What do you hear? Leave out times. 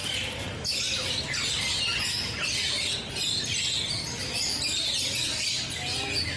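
Birds chirping and tweeting continuously, a dense chatter of many short, high calls.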